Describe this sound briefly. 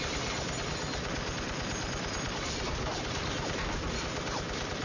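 Sustained automatic fire from a mounted machine gun: a long unbroken stream of rapid shots that does not let up.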